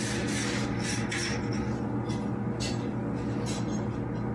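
Light metal-on-metal scraping and clinking strokes as iron is worked at the anvil, about four a second for the first second and a half, then slower and more spaced, over a steady low hum.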